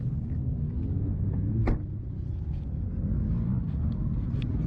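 Dirt bike engines running and revving unevenly in the paddock, under a steady low rumble. A single sharp clunk comes about one and a half seconds in.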